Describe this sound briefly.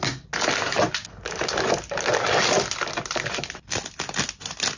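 Toy packaging being handled and opened.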